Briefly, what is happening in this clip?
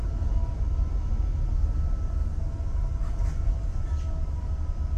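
Steady low hum of a stopped DART electric multiple unit's onboard equipment, heard from inside the carriage, with a faint steady whine and a few light clicks.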